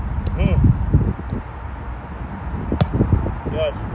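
Soccer ball being played on artificial turf: a few light touches, then one sharp strike about three seconds in, over a steady low rumble outdoors.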